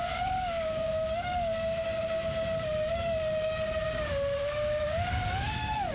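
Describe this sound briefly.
FPV quadcopter's brushless motors and propellers whining, heard from the onboard camera.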